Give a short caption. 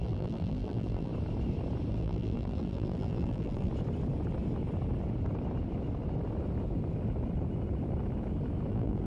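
Honda Dio scooter being ridden at a steady road speed: a constant rush of wind over the microphone, heaviest in the low end, with the scooter's running engine under it.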